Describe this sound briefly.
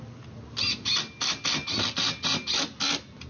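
Makita TD110D 12 V cordless impact driver driving a screw into a wooden tabletop.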